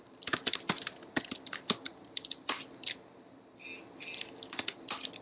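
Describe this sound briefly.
Typing on a computer keyboard: a run of irregular key clicks.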